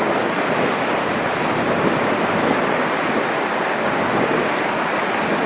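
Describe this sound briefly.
Steady rushing background noise, even and unbroken, with no distinct sounds standing out.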